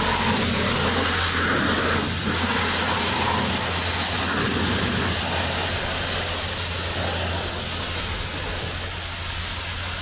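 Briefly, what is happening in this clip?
Pressure washer spraying water on a car.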